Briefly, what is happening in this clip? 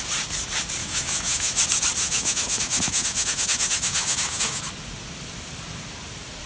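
Bristle brush scrubbing oil paint onto a stretched canvas.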